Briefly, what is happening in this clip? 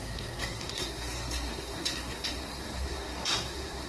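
Kitchen clatter: cutlery and dishes clinking and knocking in a scatter of short hits.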